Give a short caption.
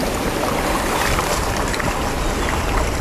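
Small waves sloshing and splashing right at the microphone, a steady wash of water noise with wind rumbling on the microphone underneath.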